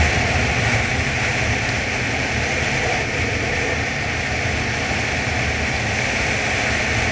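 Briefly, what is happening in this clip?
Ski-Doo Freeride 137 snowmobile running steadily at trail speed. Its engine drone and track rumble come through as a continuous noise that grows a little louder across the stretch.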